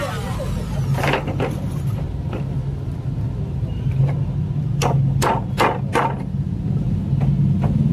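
Electric hand drill whirring briefly at the start, then hammer blows driving nails through a wooden rung into a ladder rail: two strikes about a second in and four quick strikes around five seconds in, over a steady low hum.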